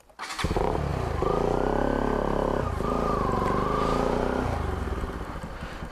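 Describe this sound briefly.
Motorcycle engine running.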